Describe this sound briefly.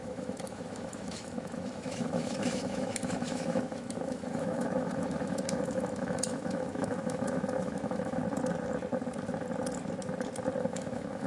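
Wood fire burning in a rocket mass heater's firebox, sticks standing upright in the feed tube: a steady draft sound with many scattered sharp crackles.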